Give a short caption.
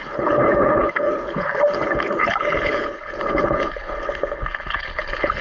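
Sea water splashing and sloshing around a snorkeler at the surface.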